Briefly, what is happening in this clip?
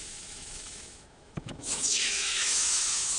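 Hand cleaning of starter-motor metal parts.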